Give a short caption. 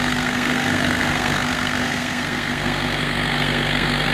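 Kubota V2203 four-cylinder diesel engine running steadily at low idle.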